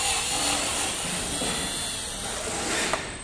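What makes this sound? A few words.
hiss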